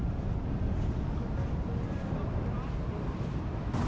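Steady low rumble of wind buffeting the microphone, mixed with the wash of heavy ocean surf breaking on the beach.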